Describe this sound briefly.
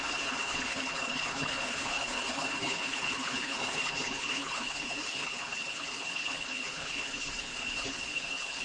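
Rainforest insects droning on one steady high note, over the even rush of flowing stream water.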